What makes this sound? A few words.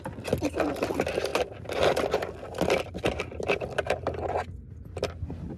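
coins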